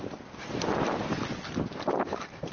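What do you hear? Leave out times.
Brush crackling and rustling as the gorse scrub is pushed through, with a dog's calls among it.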